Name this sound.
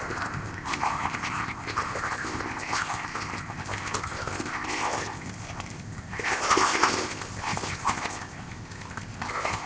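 wading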